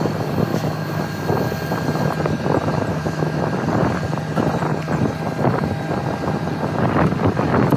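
Roofing debris of torn-off shingles and scrap wood sliding and clattering out of a raised dump trailer bed, a run of irregular knocks and rattles that get sharper and more frequent near the end. A steady low hum runs underneath.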